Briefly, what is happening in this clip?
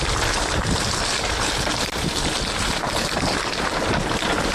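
Wind buffeting the microphone over the continuous noise of a mountain bike riding a muddy trail, with frequent short knocks and rattles from the bike.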